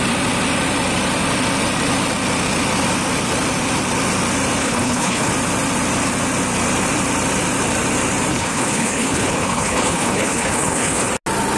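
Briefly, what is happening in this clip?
Small single-cylinder petrol engine driving a D-Veron grass and dry-leaf grinder, running steadily at speed while dry leaves and cogon grass are fed in and shredded.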